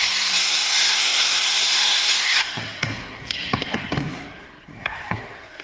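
Cordless drill-driver running steadily with a high motor whine as it drives a Phillips screw into the plastic end cap of an e-bike battery. The motor stops about two seconds in, its whine falling as it spins down. Then come scattered light clicks and knocks as the tool is set down and the battery case is handled.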